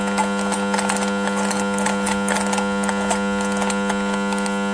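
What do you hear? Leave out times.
A steady electrical mains-type hum, with many small clicks and knocks of gloved hands handling a compression tester's hose and fittings on the engine.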